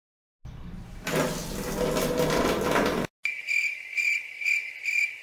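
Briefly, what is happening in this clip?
Cricket chirping.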